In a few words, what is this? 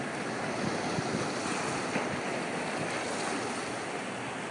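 surf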